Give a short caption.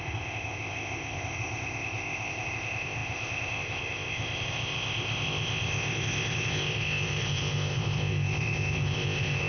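Emco 8.6 metal lathe running with no cut.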